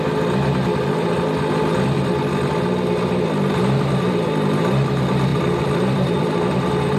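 Rebuilt Yamaha 1100 four-stroke engine running at a steady idle on a stand, out of its boat, just after its first start following the rebuild. Its pitch wavers slightly up and down.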